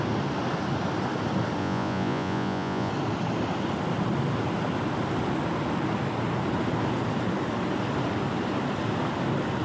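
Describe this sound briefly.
Steady, even rushing outdoor background noise with no distinct events and no animal calls.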